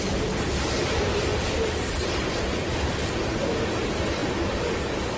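Covered hopper cars of a freight train rolling past close by: a steady rumble of steel wheels on rail, with a couple of brief faint high wheel squeals about one and a half and two and a half seconds in.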